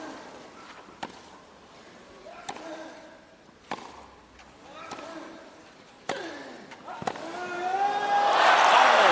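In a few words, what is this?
tennis rally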